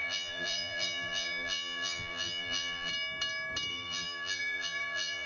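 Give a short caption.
Wabco mechanical railway level-crossing bell ringing continuously: a fast, even stream of metallic strokes over a steady ringing tone, a sign the crossing is active.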